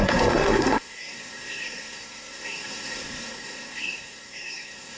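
Skateboard wheels rolling with one sharp clack of the board, cut off abruptly about a second in. Then faint outdoor ambience with a few short, high bird chirps, ending suddenly near the end.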